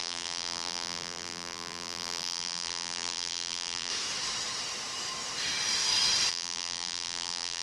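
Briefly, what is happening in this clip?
Double-stack container cars of a BNSF intermodal train rolling downgrade through a curve, their wheels squealing against the rails in several steady high-pitched tones that fade and return.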